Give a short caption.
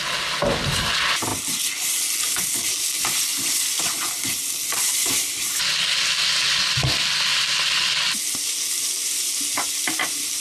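Food frying in a pan, stirred with a utensil that knocks and scrapes against the pan.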